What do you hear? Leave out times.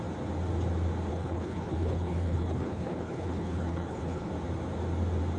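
Running sound of a Hiroshima Electric Railway 1900-series tram, car No. 1905: a steady low hum and rumble that swells and dips slightly, with no distinct clicks or knocks.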